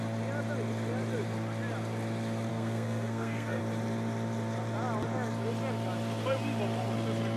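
Volvo Crescent 25 hp outboard motor running at a steady cruising speed, pushing a small boat along a river with an even, unchanging drone.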